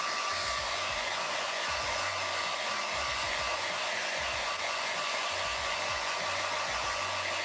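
Hand-held hair dryer running steadily, its rush of air carrying a thin, even motor whine. It cuts off abruptly at the very end.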